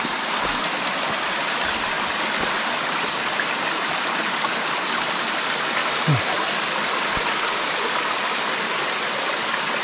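Mountain stream running beside the trail: a steady, unbroken rush of water. A short low sound comes about six seconds in.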